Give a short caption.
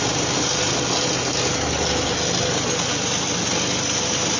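Mitsubishi compact tractor's engine running steadily at an even speed, driving a belt-driven HTP spray pump.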